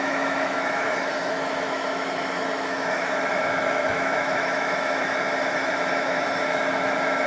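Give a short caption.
Craft heat gun for embossing, blowing steadily with a held hum as it melts embossing powder.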